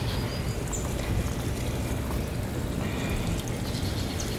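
Water trickling and pouring steadily, a continuous splashing wash with no rhythm.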